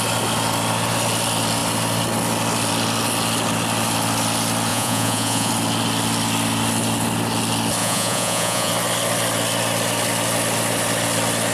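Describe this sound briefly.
Model 1545 crawler-track rice combine harvester working through standing paddy: a steady engine drone with the continuous rush of the cutter and threshing drum.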